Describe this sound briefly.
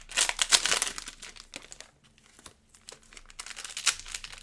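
Cellophane wrappers of Panini Prizm basketball cello packs being torn open and crumpled.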